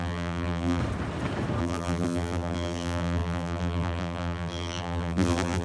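Steady low rumble of a cart driving along a path, with wind on the microphone. Short series of high chirps come and go twice, and a sharp knock sounds near the end.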